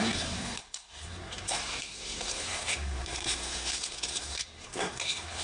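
Black plastic headlight bowl being handled and turned over on a stone worktop: a run of light clicks, taps and scrapes, with two sharp clicks about half a second in.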